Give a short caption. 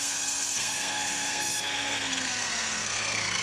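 A few clicks as steel pipe is set in place.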